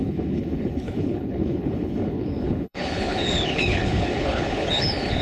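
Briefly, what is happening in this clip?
Outdoor ambience of wind on the microphone and the murmur of a gathered crowd's voices, cut off abruptly at several edits.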